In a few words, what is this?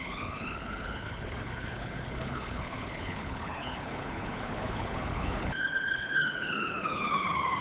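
siren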